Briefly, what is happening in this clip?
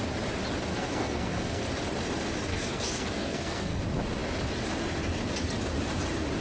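BNSF manifest freight train rolling past close by, mostly tank cars, with a steady loud rumble and rattle of wheels on the rails.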